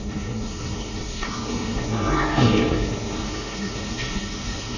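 Steady rushing noise of BOBR coal wagons being unloaded into a track hopper, swelling to a louder rush about two and a half seconds in.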